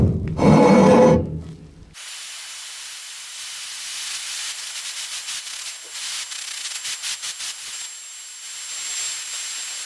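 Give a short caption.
Abrasive rubbing and scraping on the rusty steel cleaver blade. A short burst of rubbing comes first.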